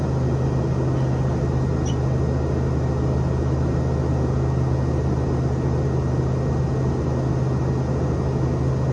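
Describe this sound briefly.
Boeing 717-200 airliner cabin noise near the rear-mounted Rolls-Royce BR715 turbofan engines in flight: a steady, loud low drone with a deep hum under a rushing air noise.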